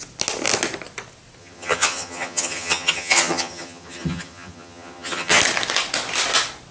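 Thin clear plastic protective film crinkling as it is peeled off a small plastic device, in irregular bursts that are loudest about five and a half seconds in.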